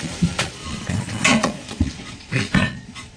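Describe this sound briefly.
Porcelain toilet knocking and scraping on the floor as it is shifted to line up its base holes with the flange bolts.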